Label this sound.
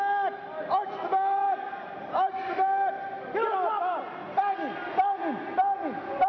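shouting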